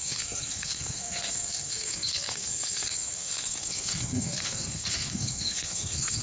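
Footsteps of a person walking through grass along a dirt path, with some heavier low thumps and rustle from about four seconds in. Under them runs a steady high-pitched insect drone, with a few short bird chirps.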